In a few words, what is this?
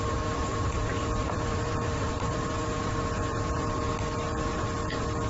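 computer mouse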